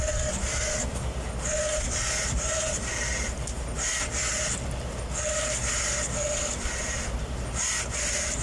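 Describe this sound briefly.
HP Smart Tank 515 inkjet printer printing a heavily coloured page: the print-head carriage runs back and forth in repeated passes, with short pauses for the paper to advance between them.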